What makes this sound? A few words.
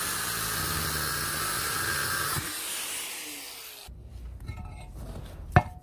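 angle grinder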